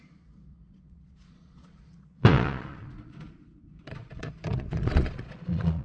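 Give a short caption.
Metal clanks of the removed lower control arm and hand tools being set down and shifted on a steel diamond-plate lift deck.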